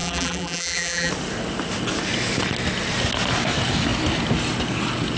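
Handling noise around a plastic snake tub: a short, sharp rustle or scrape about a second in, then a few faint clicks and taps.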